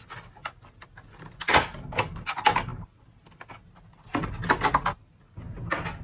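Plastic and cardboard product packaging rustling and crackling in three bursts of handling as a soldering gun and its cord are pulled out of it.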